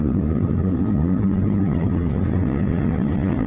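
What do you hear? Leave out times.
Steady road and engine noise of a car cruising on a highway, heard from inside the cabin: an even rumble with a constant low hum.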